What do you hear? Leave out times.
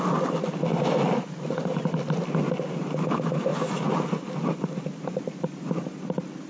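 Water hyacinth stems and leaves crackling and rustling as they are pressed down and flattened by hand.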